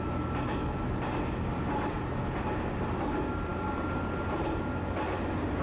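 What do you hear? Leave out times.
Kuma River Railway KT-500 diesel railcar running along the line, heard from inside the cab. Steady wheel-on-rail noise with rail-joint clicks runs throughout.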